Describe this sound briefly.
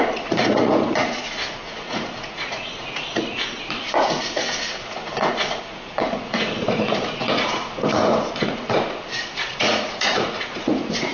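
Irregular wooden knocks and clicks as end-grain wood discs are handled and pushed onto their connecting dowels.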